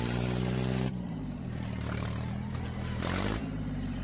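Diesel tractor engine revving hard. The revs drop sharply about a second in and climb again around three seconds in, with a brief burst of noise.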